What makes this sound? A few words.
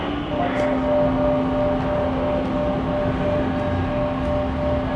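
hum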